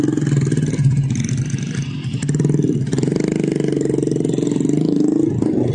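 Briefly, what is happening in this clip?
Motorcycle engine running with its revs rising and falling, easing off briefly a few times.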